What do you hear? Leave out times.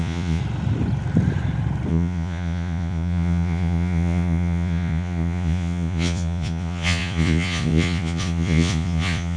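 Hattat diesel tractor engine running steadily as it pulls a trailer-mounted bale loader.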